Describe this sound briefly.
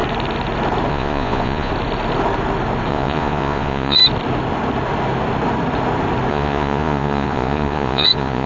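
Car engine and road noise heard from inside the cabin while cruising on a highway.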